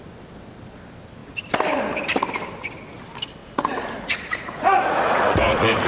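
Tennis stadium between points: a few sharp, separate knocks of a tennis ball bounced on a hard court, then crowd chatter that swells near the end.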